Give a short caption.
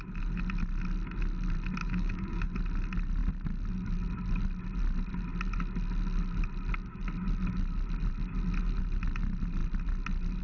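Steady wind and road noise on a handlebar-mounted camera on a moving road bike: a constant low rumble with a faint steady hum, unchanging throughout.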